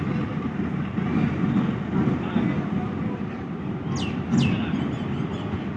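GMCU-15 diesel locomotive's engine running as it pulls away, a steady low rumble, with two quick high chirps falling in pitch about three and a half seconds in.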